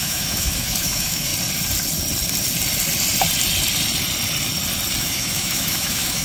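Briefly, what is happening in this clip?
Pork belly slices sizzling steadily in a frying pan over a gas burner, with a few light clicks from metal tongs turning the meat.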